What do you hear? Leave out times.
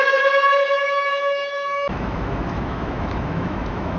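A siren winding up.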